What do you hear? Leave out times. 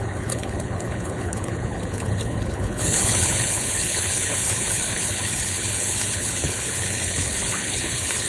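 Diced onions, bell pepper and garlic sizzling in hot bacon fat in a stainless steel pot on high heat.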